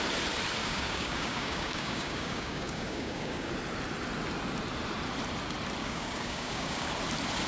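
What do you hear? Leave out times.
Steady rushing water noise with no distinct events.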